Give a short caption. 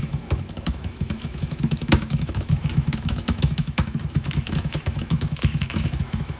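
Typing on the built-in scissor-switch keyboard of a 2021 14-inch MacBook Pro.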